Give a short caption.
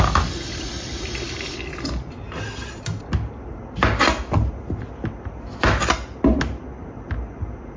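Kitchen knife slicing a cucumber on a plastic cutting board.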